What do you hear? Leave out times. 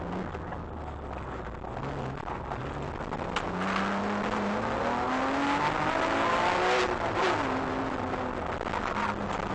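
BMW E36 race car's engine heard from inside the cabin on track, pulling up through the revs in repeated rising runs broken by sudden drops at gear changes, with quieter stretches where it eases off.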